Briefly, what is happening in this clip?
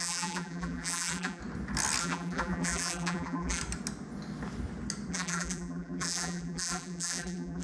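Hand ratchet with a 3/16-inch hex bit clicking on each back-swing as a bolt on a Harley-Davidson's air-cleaner bracket is backed out.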